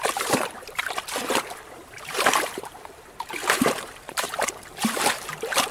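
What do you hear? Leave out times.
Small lake waves lapping against rocks.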